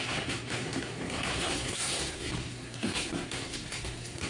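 Small cosmetic packaging being handled and opened by hand: a run of quick, irregular crinkles and clicks.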